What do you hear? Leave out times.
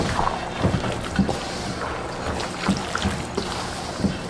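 Raw chicken pieces being tossed and squeezed by hand in coating powder and batter in a stainless steel bowl: irregular wet squelches with soft knocks against the metal.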